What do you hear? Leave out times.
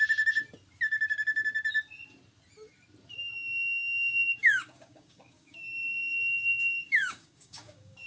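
Common iora (cipoh) singing: two fast rattling trills.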